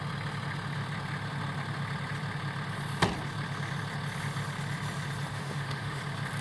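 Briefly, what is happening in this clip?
Off-road SUV engine idling steadily.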